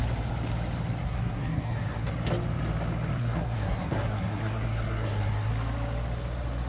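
Sumitomo S160 excavator's diesel engine running steadily as it digs a muddy ditch with its narrow ditching bucket. A couple of brief clicks come about two and a half and four seconds in.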